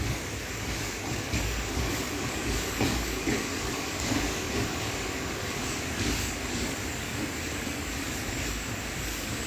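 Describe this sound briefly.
Indian Railways passenger train running through a station, heard from on board: a steady rumble of wheels on the rails and carriage noise.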